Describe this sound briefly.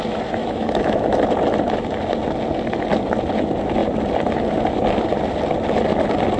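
Steady rushing noise of riding a bicycle: tyres rolling on the road and air moving past the microphone, holding an even level with no distinct events.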